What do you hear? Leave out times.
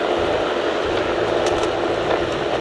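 Ryobi 20-inch brushless battery lawn mower running steadily with its deck at the lowest setting. The blade is spinning just above bare concrete, sweeping clippings off it.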